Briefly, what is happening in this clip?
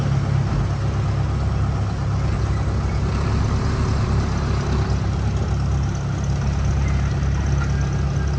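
Light flatbed truck's engine running as it reverses.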